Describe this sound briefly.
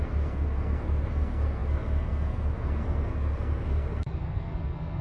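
Steady low mechanical hum of the Strépy-Thieu boat lift's caisson machinery as the caisson carries the boat down. The pitch does not change, and the hiss above it shifts abruptly a few times.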